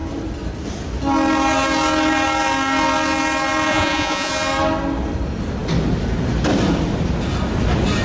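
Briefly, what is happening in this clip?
Portland & Western freight locomotive's multi-chime air horn sounding ahead of the train.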